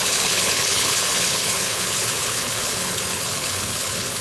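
Vegetables sizzling in a hot pot as tamarind water is poured in: a steady hiss, loudest over the first second or two.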